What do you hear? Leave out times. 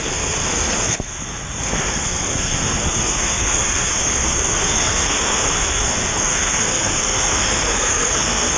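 Water rushing and splashing along a water slide as a rider slides down it, heard close on the camera.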